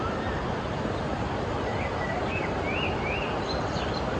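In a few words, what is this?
river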